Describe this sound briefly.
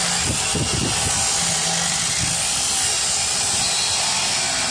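Handheld power cutting tool running continuously as it cuts through the Land Rover Discovery's steel body.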